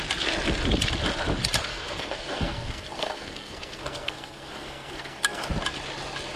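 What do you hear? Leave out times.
Mountain bike riding over a rough dirt track, heard from a handlebar-mounted camera: steady tyre and riding noise with frequent rattles and knocks from the bike, a steady hum underneath, and low thumps of wind buffeting the microphone.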